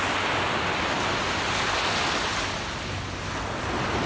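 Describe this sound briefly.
Small sea waves breaking and washing up a sand beach.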